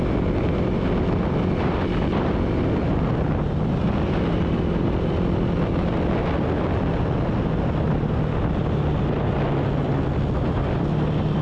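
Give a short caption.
Motorbike engine running steadily at cruising speed, its pitch shifting slightly a few times, under a steady rush of wind and road noise.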